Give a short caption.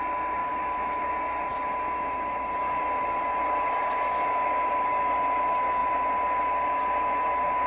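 A Tram D-80 CB radio's speaker plays a steady 1 kHz test tone over receiver hiss. It is a weak, tone-modulated signal from a signal generator, received during receive alignment, where the tone-to-noise balance is read on a SINAD meter.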